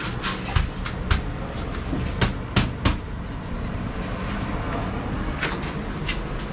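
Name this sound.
knocking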